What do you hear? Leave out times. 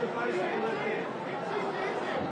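Hall full of spectators talking and shouting.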